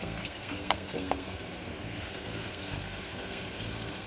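Sliced onions sizzling in hot oil in a wok as they are scraped in from a plate, with two sharp clicks of the spatula against the plate or pan about a second in.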